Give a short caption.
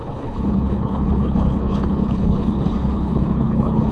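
Truck's diesel engine and road noise heard inside the cab.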